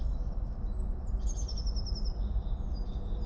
Berlin, NSG Bucher Forst - Bogensee, forest pond ambience
(remote microphone: AOM5024/ IQAudio/ RasPi Zero/ LTE modem)